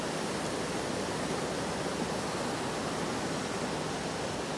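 Muddy outflow from a breached landslide dam rushing down a rock-lined channel: a loud, steady rush of fast water.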